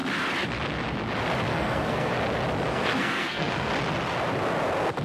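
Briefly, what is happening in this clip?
Naval bombardment.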